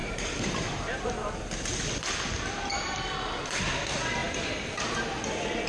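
Badminton rackets hitting a shuttlecock with sharp cracks, the two loudest about two seconds and nearly four seconds in, over shoe squeaks, footfalls on the court floor and background chatter, all echoing in a large gym hall.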